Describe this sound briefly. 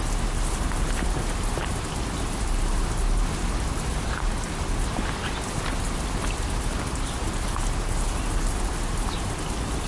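Steady rain falling on pavement and foliage: an even rush with many scattered single drops ticking sharply close by.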